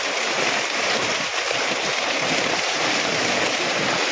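Steady splashing and churning of pond water as a drag net full of fish is hauled through it.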